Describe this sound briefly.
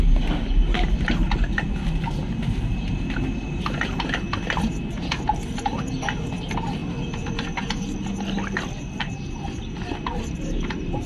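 Irregular light clicks and taps of metal parts and tools being handled as an ignition coil is positioned and fastened against the flywheel of a small grass cutter engine.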